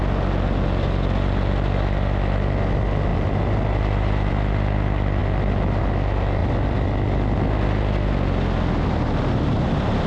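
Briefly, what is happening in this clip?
Paramotor engine and propeller running steadily as the powered paraglider flies low toward the landing field.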